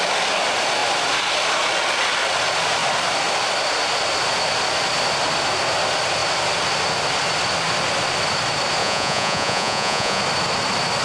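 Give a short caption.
Panavia Tornado jets' Turbo-Union RB199 engines running in afterburner.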